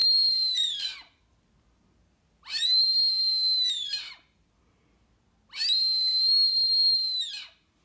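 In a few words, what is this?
duck call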